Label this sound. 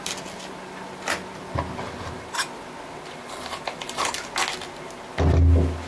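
masking tape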